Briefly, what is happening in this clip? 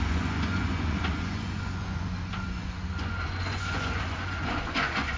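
Diesel engines of heavy construction machines running under load.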